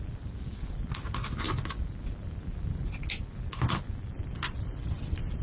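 Scattered light clicks and taps, two louder ones near the middle, from hands working wired-edge ribbon on a bow maker.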